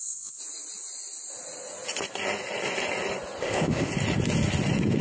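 A steady high hiss for about two seconds, then, after a sudden change, the irregular crackle and sputter of an arc welder tacking a steel scaffold pole.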